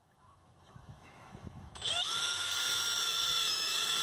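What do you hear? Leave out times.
Cordless drill with a self-centering bit drilling pilot holes into a boat hull.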